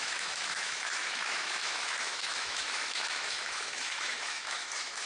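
Audience applauding, dense clapping that gradually dies down toward the end.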